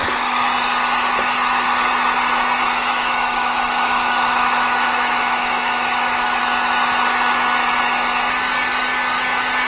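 Electric heat gun running steadily on its high setting, blowing hot air onto a plastic holster to soften it: an even blowing hiss over a steady motor hum.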